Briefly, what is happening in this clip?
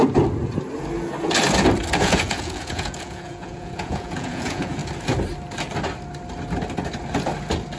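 Rear-loader garbage truck's compactor crushing a wooden cabinet in the hopper.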